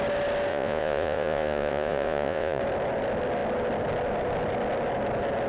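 MCW Metrobus Mk2 double-decker heard from inside the passenger saloon: steady engine and running noise with a whine that slowly falls in pitch.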